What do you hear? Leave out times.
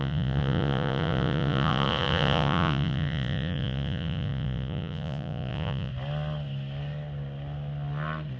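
Polaris RZR 800 side-by-side's twin-cylinder engine revving up and down with the throttle as it drives, the pitch climbing and dropping several times. The sound fades gradually as the machine pulls away.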